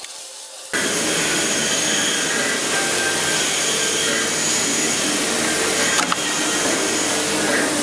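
Bench drill press running, its bit spinning over a brass block held in a machine vise: a steady whirr with several fixed tones that cuts in abruptly about half a second in, with one sharp click midway.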